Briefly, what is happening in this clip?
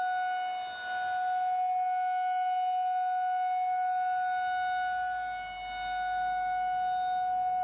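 Federal Signal 2001-SRN electromechanical siren sounding a steady single-pitch alert tone at full volume, loud and unchanging in pitch.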